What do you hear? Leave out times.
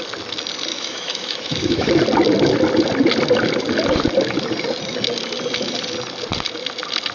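Scuba diver's exhaled bubbles rushing past an underwater camera housing.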